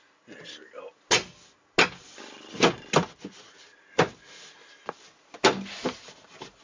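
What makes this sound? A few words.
plastic shelf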